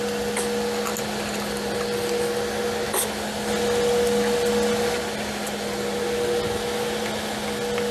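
Steady low hum with a few light clicks and taps of metal parts and tools being handled on the mixer housing during reassembly of the KitchenAid gearbox; the sharpest tap comes about three seconds in.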